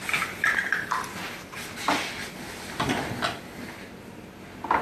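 Small plastic play-food pieces of a SpongeBob Krabby Patty toy set being handled: scattered light clicks and knocks, with a few brief high squeaks in the first second.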